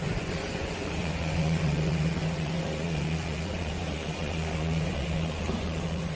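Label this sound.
engine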